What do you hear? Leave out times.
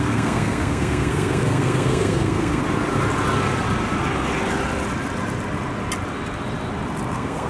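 Steady street traffic noise with vehicles passing, and a few faint clicks of a knife slicing fruit on a wooden cutting board.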